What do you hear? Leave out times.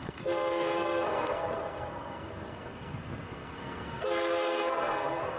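CSX diesel freight locomotive sounding its multi-chime air horn for a grade crossing.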